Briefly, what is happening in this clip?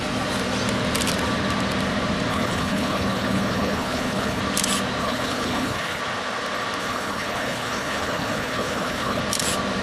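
KiHa 28/58 diesel railcars standing with their DMH17-series engines idling, a steady low hum.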